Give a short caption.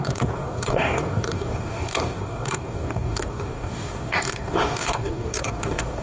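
Irregular metallic clicks and clinks of a hand wrench working an upper transmission bolt loose in the engine bay.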